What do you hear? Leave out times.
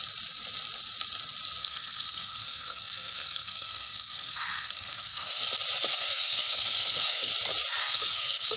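Sliced white onions frying in hot groundnut oil: a steady sizzling hiss.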